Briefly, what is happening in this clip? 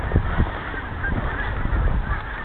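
A flock of birds calling continuously, a dense chatter of many short calls overlapping.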